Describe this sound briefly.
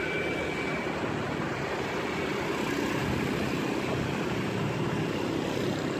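Steady, unbroken vehicle and road noise while moving through city traffic: engine and rushing air blended into one dense rush.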